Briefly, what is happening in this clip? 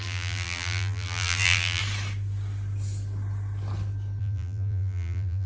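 A steady low hum.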